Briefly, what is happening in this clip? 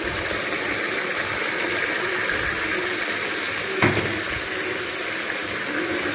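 Tamarind-and-masala gravy bubbling and sizzling in a steel kadai, a steady hiss as it comes to the boil.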